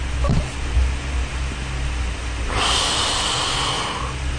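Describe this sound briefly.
A low steady hum.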